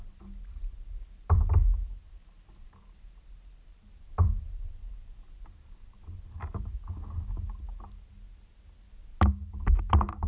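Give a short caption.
Paddling a sit-on-top kayak.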